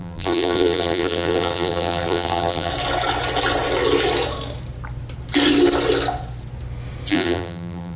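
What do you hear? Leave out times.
A series of farts.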